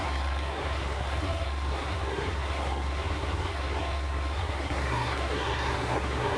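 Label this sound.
diesel train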